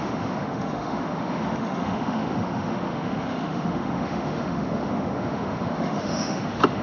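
Small birds' high, thin calls, one every second or two, over a steady rushing background, with a single sharp click about six and a half seconds in.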